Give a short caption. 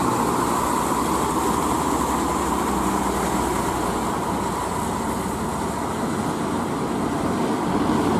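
Heavy diesel truck engine running as a Mitsubishi Fuso The Great FP truck pulls away and passes close, over steady road traffic noise.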